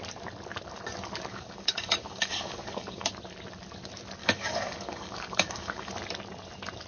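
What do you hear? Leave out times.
Mutton and potato curry bubbling at a full boil in a metal pot.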